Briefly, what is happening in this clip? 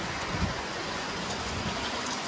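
Steady heavy rain falling, with scattered drop ticks.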